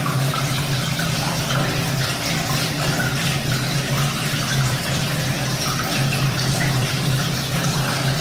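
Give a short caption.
Water running down the panel of an indoor brushed stainless steel water wall and splashing onto the river rocks in its basin: a steady trickling splash, with a low steady hum underneath.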